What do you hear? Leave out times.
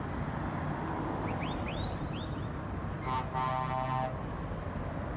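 Heavy trucks and cars driving past on a main road, a steady rumble of engines and tyres.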